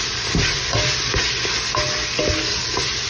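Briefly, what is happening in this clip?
Browned ground beef sizzling in a large pot while a utensil stirs in chili seasoning mix, scraping and clicking irregularly against the pot.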